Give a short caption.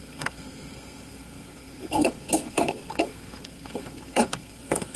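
Small hard-plastic clicks, taps and scrapes as a plug-in nightlight's casing is handled and its small Phillips screws are worked with a screwdriver.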